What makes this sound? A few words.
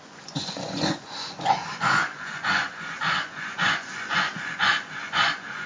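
dog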